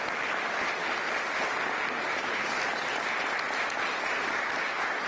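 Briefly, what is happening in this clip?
A seated audience applauding: dense, steady clapping.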